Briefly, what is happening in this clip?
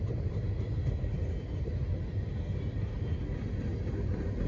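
Freight train cars rolling past on the rails: a steady, loud rumble, with wheels ticking over the rail joints.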